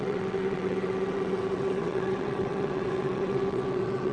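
Bitmain Antminer S9 miner's cooling fans running steadily just after power-up. They make an even rush of air with a steady hum tone through it, and sound beefy.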